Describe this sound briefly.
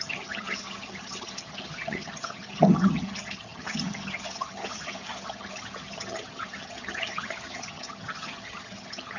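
Thick masala of blended onion, tomato and yogurt frying in a nonstick wok: a faint bubbling with light sputtering crackles as it is stirred with a wooden spoon, cooking down until the water from the yogurt and tomato dries out.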